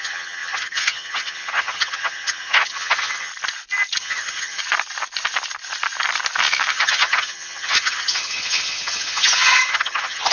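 Hand tools clinking, tapping and scraping against a steel tube frame while it is marked out with a combination square, as irregular light metallic clicks and rattles. A short high squeak near the end.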